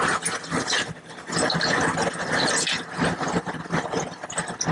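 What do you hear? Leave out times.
Liquid reagent glugging and splashing as it is poured from a plastic jug through a plastic funnel into a processor reagent bottle.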